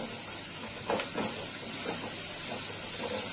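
Sliced onions sizzling in hot oil in a nonstick wok, frying down for beresta, with faint scrapes and taps of a wooden spatula stirring them.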